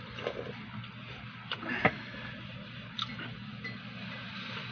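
Close-up chewing of a shawarma wrap: mouth clicks and smacks, the sharpest click about two seconds in, over a low steady hum. Faint short high chirps come in near the end.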